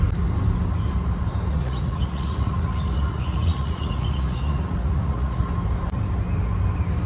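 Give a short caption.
Steady outdoor background noise.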